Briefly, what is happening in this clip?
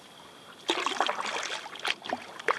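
Kayak paddle strokes: the blades dip and pull through lake water with splashing and dripping.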